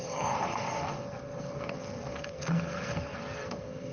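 Sheets of paper being handled and shuffled at a lectern, a soft rustle with a couple of light knocks, over a steady faint hum.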